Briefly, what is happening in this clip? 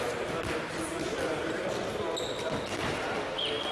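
Handballs bouncing and thudding on the wooden floor of a large sports hall, scattered throughout, with players' voices chattering in the background.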